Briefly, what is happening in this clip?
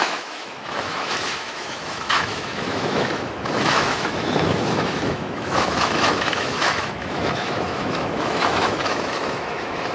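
Skis scraping and hissing over soft snow through a series of turns in moguls, each turn a swoosh, with wind rushing over the microphone.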